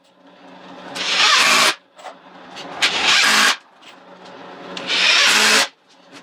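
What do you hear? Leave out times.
Ryobi cordless drill driving screws into a wooden frame board.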